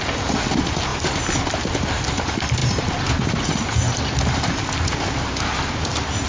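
Hoofbeats of a cantering horse on sand arena footing, an irregular run of dull thuds, with heavier thumps as it takes off and lands over showjumping fences.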